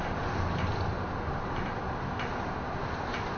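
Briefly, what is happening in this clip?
Cabin noise of an Isuzu city bus on the move: a steady mix of engine and road noise, with a few faint rattling clicks.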